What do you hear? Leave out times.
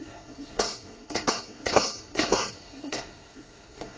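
Metal kitchenware on a home-made kitchen drum kit struck in a loose run of clinking, ringing hits, two bursts of them.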